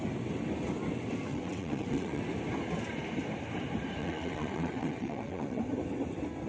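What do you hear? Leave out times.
KAI Commuter KRL 6000-series electric commuter train running past loudly on the track.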